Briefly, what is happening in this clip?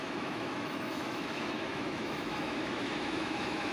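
Alstom AS-02 metro train running into the station and braking to a stop.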